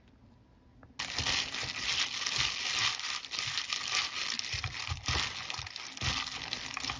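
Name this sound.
food mixing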